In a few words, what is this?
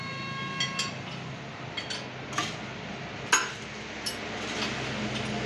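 metal tools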